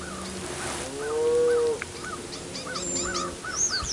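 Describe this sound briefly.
Wild birds calling.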